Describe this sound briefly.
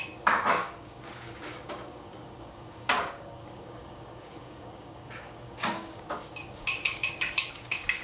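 Egg being beaten in a bowl: a utensil clicks rapidly against the bowl, with a few sharp knocks on the rim.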